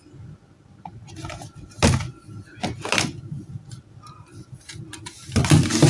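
Plastic over-ear headphones and their cardboard box being handled: scattered clicks and knocks, two sharper ones a little past one and a half and two and a half seconds in, then a louder burst of knocking and rustling near the end.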